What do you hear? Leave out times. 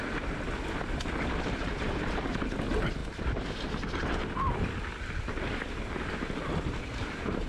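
Mountain bike descending a rough trail at speed: wind rushing over the camera microphone with a continuous rumble and rattle of tyres and bike over the ground, and a few knocks from roots and landings.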